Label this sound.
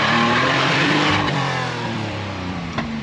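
4WD engine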